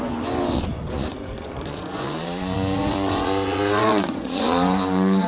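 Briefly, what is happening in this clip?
Radio-controlled aerobatic model airplane's motor and propeller running in flight.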